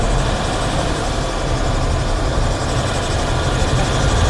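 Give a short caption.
Car driving on the road: steady tyre and engine noise.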